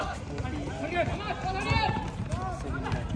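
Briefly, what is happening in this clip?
Basketball bouncing and being dribbled on an outdoor concrete court, with repeated sharp knocks, under steady shouting and chatter from players and spectators.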